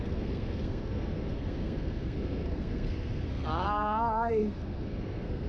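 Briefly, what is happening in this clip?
Steady, loud rush of river water pouring over a dam and churning below it, mixed with wind on the microphone.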